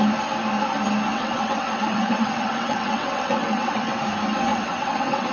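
Heidelberg offset printing press running steadily, an even mechanical hum.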